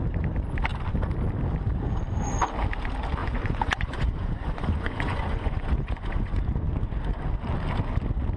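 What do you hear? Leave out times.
Mountain bike ridden fast down a loose, rocky trail: a steady rumble of wind on a chest-mounted camera's microphone, with the tyres crunching over stones and the bike rattling in frequent sharp clicks and knocks.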